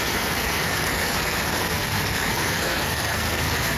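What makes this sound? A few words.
rain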